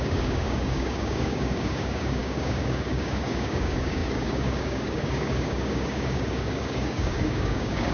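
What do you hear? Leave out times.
Floodwater rushing through a concrete weir overflow channel: a loud, steady noise of turbulent water.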